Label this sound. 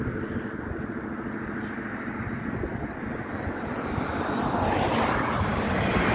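electric locomotive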